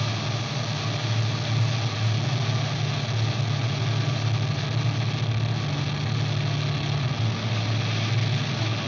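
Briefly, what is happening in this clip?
Loud drone of heavily distorted electric guitar played through effects and Orange amplifiers: a steady low hum under a dense wash of noise.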